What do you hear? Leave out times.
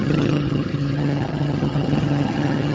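Motorcycle ride heard from the saddle.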